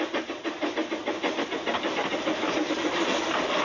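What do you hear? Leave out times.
Narrow-gauge steam locomotive hauling a rake of carriages approaches and passes.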